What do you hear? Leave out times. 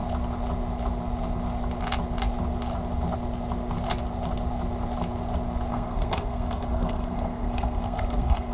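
Metal ball chain falling from a feed tube and heaping onto itself: a dense, continuous patter of small clicks with occasional sharper clicks, over a steady low hum.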